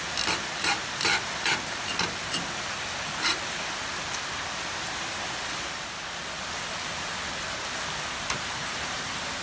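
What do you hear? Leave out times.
A kitchen knife clicking and scraping on a plastic cutting board while a small kisu (Japanese whiting) is filleted.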